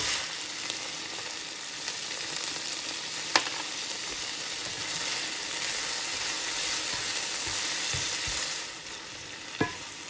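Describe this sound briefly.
Green beans sizzling in a hot nonstick frying pan as they are stir-fried, with a few sharp clicks of the slotted spatula against the pan.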